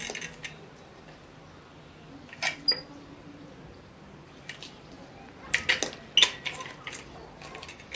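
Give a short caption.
Scattered light clicks and taps from a caulking gun and plastic PVC cable-trunking channels being handled while silicone sealant is applied over screw holes.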